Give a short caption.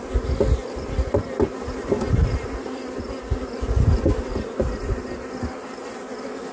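Honeybees humming steadily around an opened wooden hive.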